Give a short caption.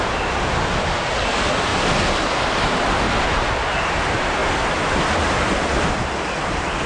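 Rushing rapids water churning steadily around a river rapids raft boat, with wind noise on the microphone.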